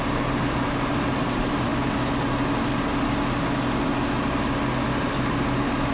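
Steady background hum and hiss with a few faint, even tones, unchanging throughout.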